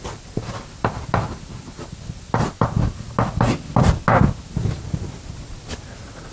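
Irregular sharp taps and knocks of writing on a lecture board, clustered from about half a second in to about four seconds in, with a faint scratch between them.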